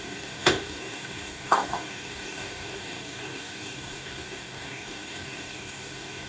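Broth simmering in a frying pan with Baguio beans and glass noodles, a steady bubbling hiss as the beans are stirred in. Three sharp knocks against the pan in the first two seconds, the first the loudest.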